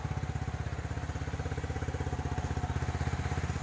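Yamaha motorcycle's single-cylinder four-stroke engine idling steadily, its worn, loose piston skirt freshly pressed to stop piston slap; the owner judges the knocking reduced by about 70%.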